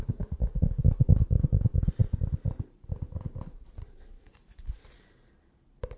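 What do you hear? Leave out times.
Fingers tapping quickly on a leather notebook.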